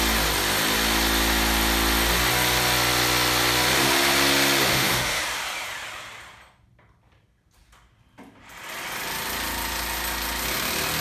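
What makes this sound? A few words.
electric drill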